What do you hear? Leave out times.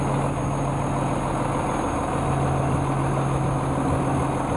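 2005 Autocar WXR garbage truck's diesel engine idling steadily.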